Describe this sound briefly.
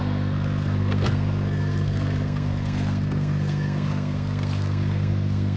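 Engine of a small wooden motorboat running steadily at constant speed, a low even drone that does not rise or fall.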